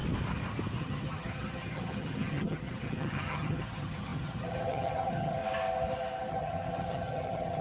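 Steam locomotive, the A4 Pacific Bittern, rumbling, then about four and a half seconds in its three-note chime whistle sounds, held steady for about three seconds and cut off near the end.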